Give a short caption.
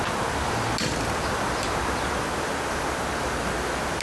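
Sharp metallic clicks and clinks from hand tools and steel bolts as a brake caliper is unbolted: a few light clicks.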